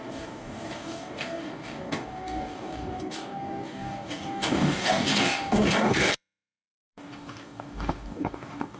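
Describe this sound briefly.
Cats clambering on curtains and a curtain rod: fabric rustling, scraping and claw clicks.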